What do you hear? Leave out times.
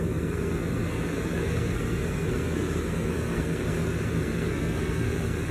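Steady low rumbling hum that holds even throughout.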